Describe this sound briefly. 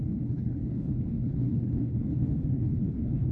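Steady cabin rumble of an Airbus A380 descending on approach, heard from inside the cabin, with a steady low hum running through it.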